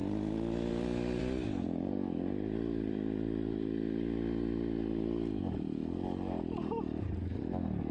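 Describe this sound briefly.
Pit bike's single-cylinder four-stroke engine revving up and dropping back over and over as it is ridden through deep snow.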